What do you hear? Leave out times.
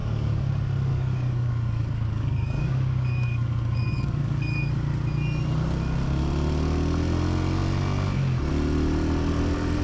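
Honda CG125's single-cylinder four-stroke engine running under way, its pitch holding and shifting with throttle and gear changes.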